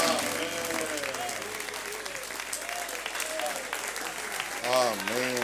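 Congregation clapping hands together, with several voices calling out over the applause. The clapping is loudest at the start and thins out; a single voice calls out more loudly about four and a half seconds in.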